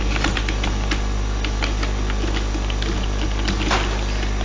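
Typing on a computer keyboard: a quick run of irregular keystroke clicks over a steady low hum.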